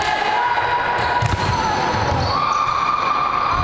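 Basketball game on a sports-hall court: the ball bouncing on the floor, sneakers squeaking as players cut and stop, and players' voices.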